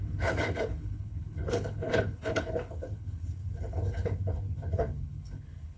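Small steel parts, a bolt with nuts threaded on it, scraping and clinking against a steel drill press table as they are slid into position under the bit. There are several short scrapes and clinks over a steady low hum.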